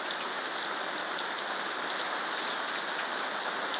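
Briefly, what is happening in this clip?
Steady rain falling in a rain storm, heard from under a garage awning, with many individual drops ticking close by.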